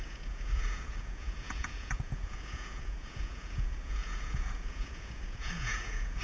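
Mountain bike riding down dirt singletrack, heard from a bike- or helmet-mounted camera: a steady rumble of tyres and bike over the ground, with two sharp clicks about one and a half seconds in and a brief louder rush near the end.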